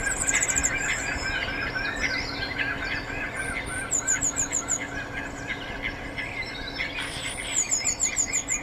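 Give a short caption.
Marsh bird chorus: many birds chirping and calling over each other.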